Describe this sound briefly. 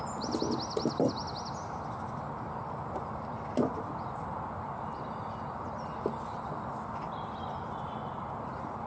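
Wooden knocks as timber laths are handled on a plank floor.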